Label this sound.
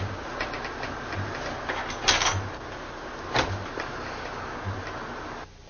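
clock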